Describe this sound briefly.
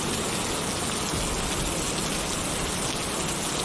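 Heavy rain drumming steadily on a tin roof, with low thunder rumbling underneath that swells and fades.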